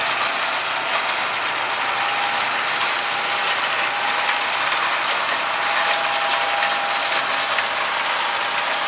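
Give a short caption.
John Deere 6250R tractor's six-cylinder diesel engine working steadily under load as it pulls a seven-furrow reversible plough through the ground.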